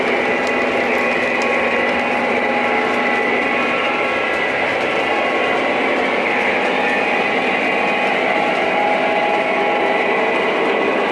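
Lionel O-gauge model trains running on the layout's track: a steady mechanical hum and rumble of electric motors, gears and wheels, with several held tones.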